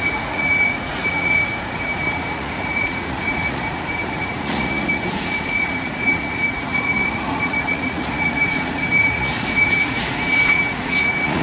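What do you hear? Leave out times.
Articulated lorry reversing, its reverse alarm beeping steadily over the diesel engine and street noise.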